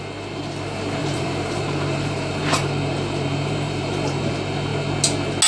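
Steady low hum of a kitchen appliance or fan, with a faint click midway and one sharp clatter near the end, as a utensil knocks against a metal saucepan on the stove.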